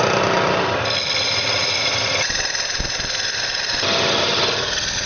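Bridgeport knee mill starting up and running a small parting saw on its arbor, a steady loud whine with the blade cutting into a hand-fed workpiece; the sound turns brighter about half a second in and changes again in the middle.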